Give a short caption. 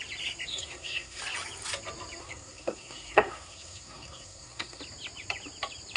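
Chicken clucking.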